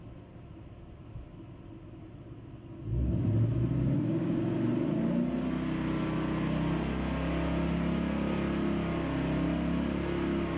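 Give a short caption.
2013 Ford Mustang GT's 5.0 L V8 through its stock exhaust.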